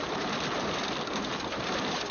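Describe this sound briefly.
Four-by-four driving slowly along a rough, stony unsurfaced track, heard from inside the cab.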